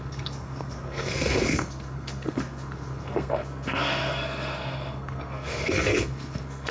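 Slurping hot broth of pork back-bone stew from a wooden ladle, several slurps with short pauses between.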